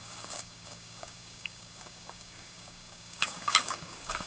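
Plastic bubble wrap crinkling and small plastic helmets tapping as they are handled in a cardboard box, with a louder burst of crackling about three and a half seconds in, over a faint steady low hum.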